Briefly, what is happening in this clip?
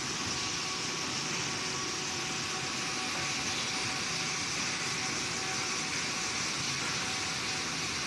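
Veneer peeling line and its belt conveyor running.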